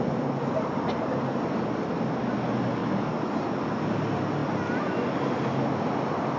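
Steady murmur of a large crowd of spectators talking.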